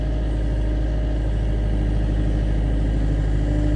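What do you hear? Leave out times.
A machine engine or motor running steadily.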